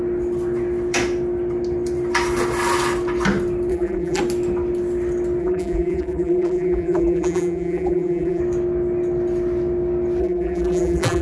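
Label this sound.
knocks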